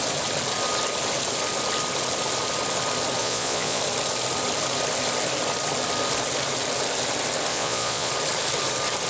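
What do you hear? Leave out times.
Pumped water rushing steadily down a small 3-foot sluice box, with a faint steady high tone under it and a few light clicks.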